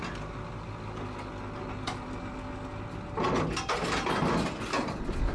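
A ferry's machinery starts with a steady hum. From about three seconds in, louder irregular clattering and rushing noise joins it.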